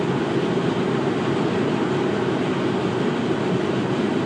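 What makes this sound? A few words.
car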